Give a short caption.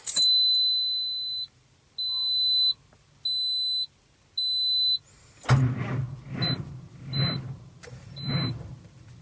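Handling rustle and knocks.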